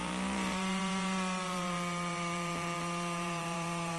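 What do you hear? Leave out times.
Top-handle chainsaw cutting through a log, its pitch sagging and recovering again and again as the chain loads up in the wood.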